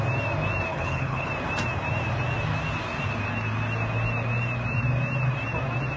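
Street traffic: a car's engine and tyres passing over a steady low engine drone, with a thin, high warbling tone running throughout.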